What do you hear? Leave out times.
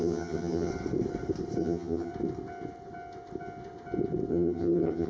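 JR Hokkaido train running past.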